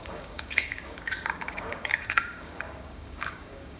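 A chicken egg being cracked open over a glass mixing bowl: a few faint, short taps and clicks of shell, spread over a few seconds, as the egg is broken and emptied into the bowl.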